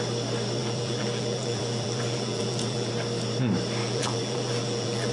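Steady low room hum with a few faint clicks, and a short "mmm" of someone savouring food about three seconds in.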